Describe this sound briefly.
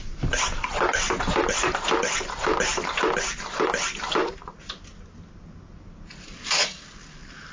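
Hand spray bottle misting water over a freshly sown seed tray.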